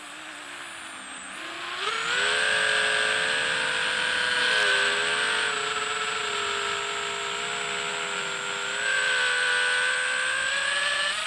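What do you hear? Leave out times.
Multirotor drone's electric motors and propellers whining steadily in flight.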